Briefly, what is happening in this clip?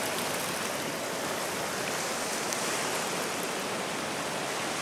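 Small sea waves breaking and washing up a sandy beach.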